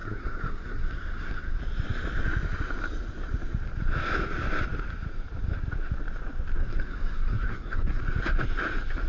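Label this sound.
snowboard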